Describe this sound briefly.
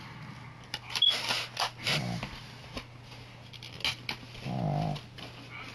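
Plastic Blu-ray/DVD cases being handled: scattered clicks.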